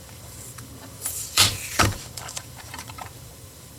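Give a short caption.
About five soft, sharp clicks and taps from trading cards and a hard plastic card holder being handled.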